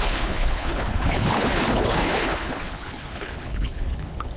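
Water sound: a rush of splashing, pouring water that swells again about one and a half seconds in, then fades into gurgles and drips near the end.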